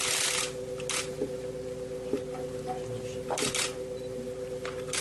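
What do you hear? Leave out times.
Camera shutters firing in rapid bursts, heard as irregular runs of fast clicking that start and stop throughout, over a faint steady hum.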